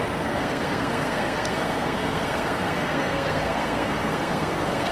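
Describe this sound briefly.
Steady noise of heavy construction machinery at work in an excavation pit.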